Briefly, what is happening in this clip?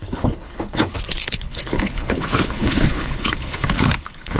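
Keys jangling and plastic water bottles and a bag rustling and knocking as they are loaded into the rear footwell of a Skoda Kodiaq, along with the clicks of its rear door being opened: a busy run of separate knocks and rustles.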